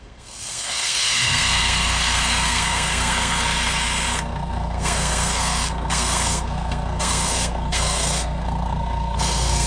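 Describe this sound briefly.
Airbrush spraying paint in on-and-off bursts of hissing air as the trigger is pressed and released.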